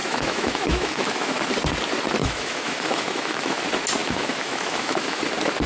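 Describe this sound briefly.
Steady rain falling, with many scattered sharp ticks of individual drops.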